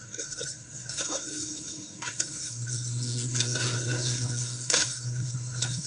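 Grass and weeds being pulled up by hand: rustling leaves with a string of sharp snaps and tearing as stems and roots give way. A low steady hum runs underneath from about halfway to near the end.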